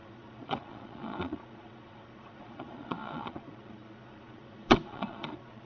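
Sewer inspection camera and its push cable being fed along a cast iron drain pipe: scattered knocks and short scrapes, the sharpest click about four and a half seconds in, over a steady low electrical hum.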